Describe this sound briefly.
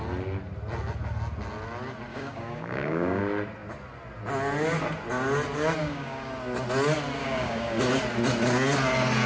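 Motorcycle engine revving hard, its pitch rising and falling again and again as the throttle is worked.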